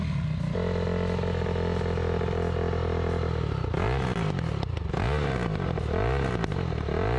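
Honda CR250F dirt bike engine running at a fast idle. About halfway through, the throttle is blipped several times and the revs rise and fall, then it settles back to a steady idle. The carburettor has just been rebuilt and the air-fuel mixture is not yet right, so the throttle has to be held open to keep it idling.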